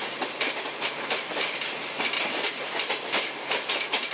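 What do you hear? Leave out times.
A shortline excursion train in motion, heard from aboard: the car's steady rumble and rattle, with wheels clicking over rail joints.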